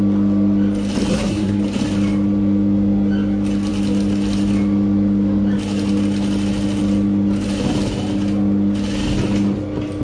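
Industrial sewing machine: its motor hums steadily while the needle stitches in several short runs of about a second each, as the fabric is fed through in stages.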